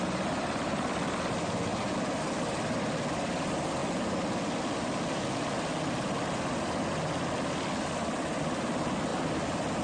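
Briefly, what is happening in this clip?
Navy MH-60S Seahawk helicopters running on the ground with rotors turning: a loud, steady mix of twin turboshaft engine whine and rotor-blade noise.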